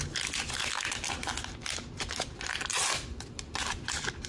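Crinkling and tearing of a small plastic wrapper being pulled open by hand: a run of quick, sharp crackles, loudest about three seconds in.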